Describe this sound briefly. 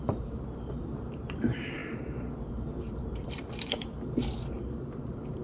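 Mouth sounds of a man sipping soda through a plastic straw from a can.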